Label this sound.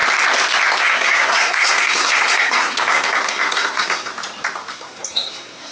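applause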